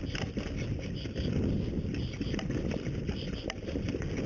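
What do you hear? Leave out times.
Mountain bike ridden fast down a rough trail, picked up by a camera on the rider or bike: a continuous rumble with sharp clacks and knocks as the bike jolts over rocks and roots.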